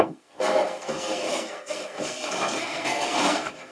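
Baltic birch plywood rubbing and scraping against wood in a rough, uneven rasp, starting about half a second in and stopping shortly before the end, after a brief scrape at the very start.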